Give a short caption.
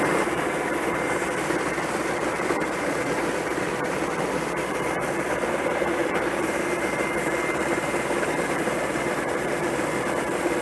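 Rescue helicopter hovering overhead during a winch hoist: loud rotor noise and wind.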